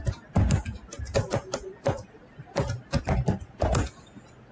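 Computer keyboard typing: a run of irregular, quick keystrokes that stops about four seconds in.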